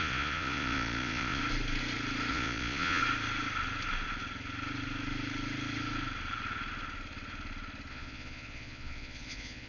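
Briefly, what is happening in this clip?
The KTM-built single-cylinder four-stroke engine of a Polaris Outlaw 525 ATV running under changing throttle on the move.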